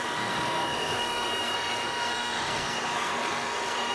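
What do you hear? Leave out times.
Handheld electric car-drying blower switching on and running steadily with a high whine, blowing rinse water off the car's paint.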